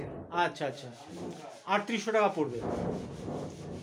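Scratchy rubbing, as of sanding on wood, with men's voices talking over it.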